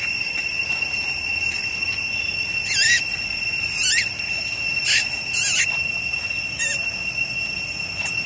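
A steady high-pitched insect drone. Over it come five short squeaky calls, each falling in pitch, spread from about two and a half to six and a half seconds in: squeals of an infant macaque.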